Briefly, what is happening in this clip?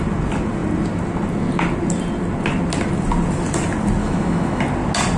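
A spoon stirring cubed chicken through thick batter in a glass bowl: irregular light clicks and taps as it knocks against the bowl.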